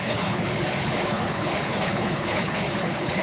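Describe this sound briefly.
Level crossing warning alarm sounding two steady tones with regular short breaks, over a low hum.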